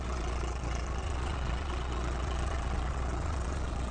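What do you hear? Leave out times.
Swaraj 744 FE tractor's three-cylinder diesel engine running steadily under load while pulling a five-tine cultivator through the soil.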